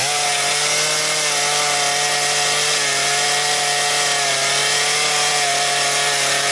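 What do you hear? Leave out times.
Stihl two-stroke chainsaw with a narrow carving bar cutting into a wooden sculpture at high revs.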